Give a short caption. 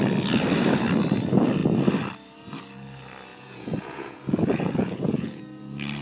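Electric Synergy E5 Stretch RC helicopter with 695 mm main blades flying aerobatics: a motor and rotor whine whose pitch glides up and down.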